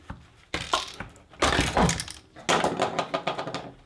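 A screwdriver prying plastic and metal parts loose inside a disassembled coffee machine to free the grinder unit: three bouts of scraping, cracking and rattling, with brief plastic squeaks.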